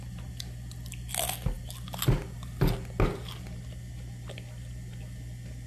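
A baby chewing and crunching a baby rice cracker, with a crackly burst about one and a half seconds in, followed by three sharp knocks in quick succession.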